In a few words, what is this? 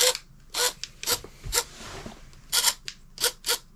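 servo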